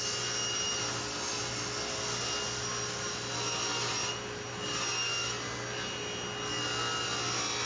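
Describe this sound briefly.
Table saw ripping a veneered plywood panel along the fence.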